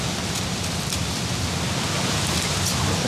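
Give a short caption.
Strong wind blowing over the microphone and through the garden plants: a steady rushing noise with a low rumble, a few faint ticks.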